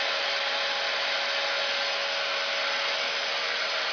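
Electric confetti blower machine running: a loud, steady rush of air from its blower motor, with a constant whine in it.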